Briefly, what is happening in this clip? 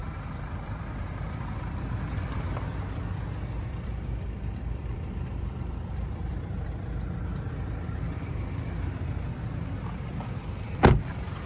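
Steady low rumble, broken by a few sharp knocks.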